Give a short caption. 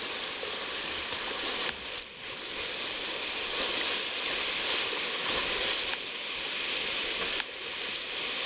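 Whitewater rushing over a rocky river rapid.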